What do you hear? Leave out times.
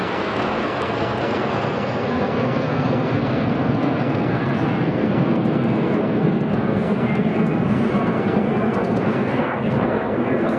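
A large formation of Kawasaki T-4 jet trainers passing overhead.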